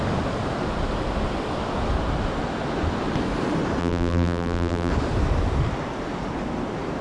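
Ocean surf washing against the shore, a steady rushing noise with wind buffeting the microphone. It eases a little about two-thirds of the way through.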